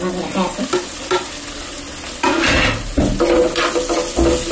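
Potato pieces frying in a steel kadai on a gas burner, sizzling steadily, while a metal ladle stirs and scrapes them, knocking against the pan several times.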